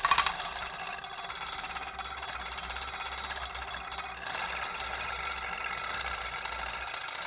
Sound effects > Objects / House appliances
TOYMech-Blue Snowball Microphone, CU Top, Spiral Plunger, Push, Spinning Nicholas Judy TDC
A spinning top spiral plunger pushing then spins freely.